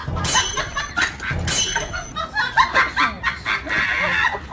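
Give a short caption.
Edited-in comedy soundtrack.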